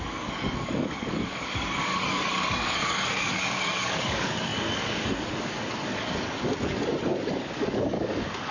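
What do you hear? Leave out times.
Wind buffeting the microphone of a moving bike, over the noise of road traffic.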